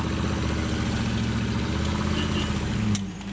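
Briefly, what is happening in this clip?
Off-road SUV engine revving hard under load while the vehicle is pulled on a tow line up out of a creek.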